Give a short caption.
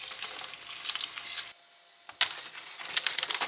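Twin-shaft shredder's steel cutter blades running with a steady motor hum while they grind crunchy snack foods, giving dense crackling and crunching. The crunching comes in several separate spells that start and stop abruptly.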